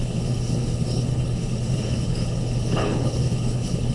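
A steady low hum, with faint scratching of a pencil drawing on paper and one brief louder stroke about three seconds in.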